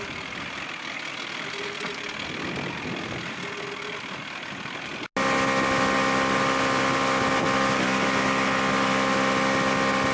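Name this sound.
boat engine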